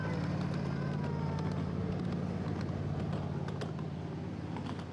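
A 7.5-inch gauge miniature diesel-outline locomotive runs past with its engine droning steadily, fading as its train of riding cars rolls by. A few brief squeals come in the first two seconds, and scattered clicks follow as the cars go over the track.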